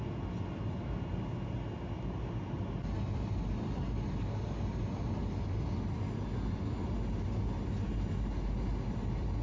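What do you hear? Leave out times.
Airliner cabin noise on final approach: a steady low rumble of the jet's engines and airflow that grows somewhat louder.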